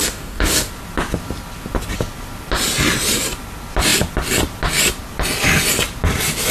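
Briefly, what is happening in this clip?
A pen scratching on paper in short, irregular strokes, as in handwriting, picked up close on the microphone, with a few brief pauses.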